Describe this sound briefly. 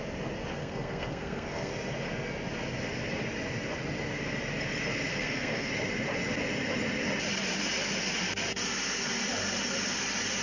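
Nilgiri Mountain Railway steam locomotive at a station: a steady mechanical noise and hiss with voices, growing gradually louder.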